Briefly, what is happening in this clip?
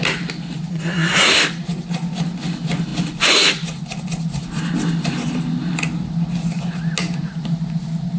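Amplifier case cover being handled and pushed into place: a few small clicks.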